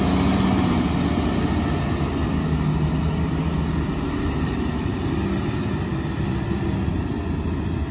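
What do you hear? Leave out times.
Diesel engine of heavy construction machinery running steadily, its engine speed shifting at times.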